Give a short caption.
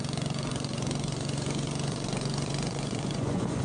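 Go-kart engine running steadily, its pitch drifting up and down a little.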